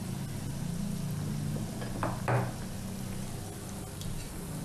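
Mysore bondas deep-frying in hot oil in a steel bowl, a steady sizzle. Two sharp knocks a fraction of a second apart come a little past two seconds in, the second the loudest.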